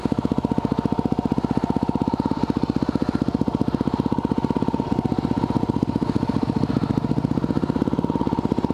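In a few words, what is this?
motorcycle engine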